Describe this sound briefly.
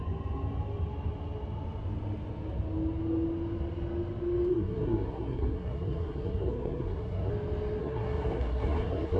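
Hankyu 9000 series electric train heard from inside the car as it accelerates, its Toshiba IGBT-VVVF inverter and traction motors giving a whine that rises slowly in pitch over the low running rumble.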